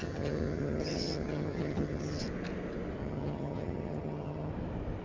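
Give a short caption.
Wind buffeting the microphone and choppy water lapping against a kayak hull.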